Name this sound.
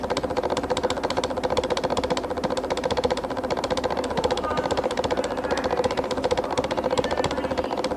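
jackhammer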